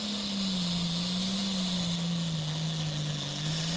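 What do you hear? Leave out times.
Turbocharged diesel engine of a John Deere Limited Pro Stock pulling tractor. It runs high at the line.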